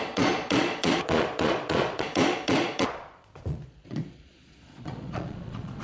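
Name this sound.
mallet and chisel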